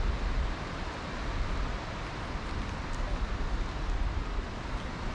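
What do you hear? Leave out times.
Wind buffeting the microphone in uneven gusts, over a steady hiss of breeze and distant surf.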